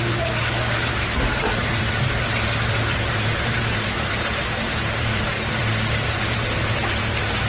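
Chicken pieces frying in their marinade in a metal wok, a steady soft sizzle over a low hum, with two sharp pops about one and a half seconds in.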